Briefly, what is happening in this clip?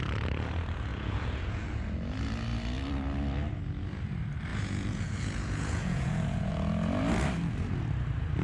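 Motocross bike engines revving on a dirt track.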